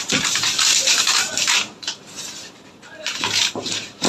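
Scissors cutting through a brown paper pattern: a quick run of snips and paper crackle over the first two seconds, a short pause, then a few more near the end.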